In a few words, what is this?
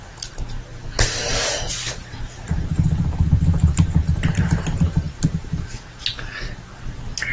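vape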